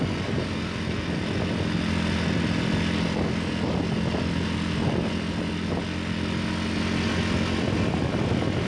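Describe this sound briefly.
Motorcycle engine running steadily while riding, its drone mixed with rushing wind and road noise.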